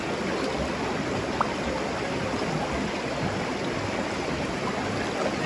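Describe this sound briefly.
Shallow, rocky mountain stream running over stones, a steady babble with a few faint small clicks.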